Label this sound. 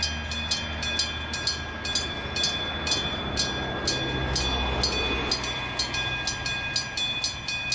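level crossing bell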